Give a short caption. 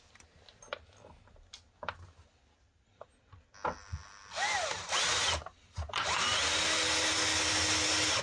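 Cordless drill-driver screwing a metal hook into a wooden beam.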